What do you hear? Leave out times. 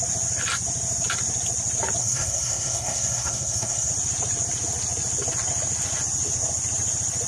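Insects trilling steadily at a high pitch.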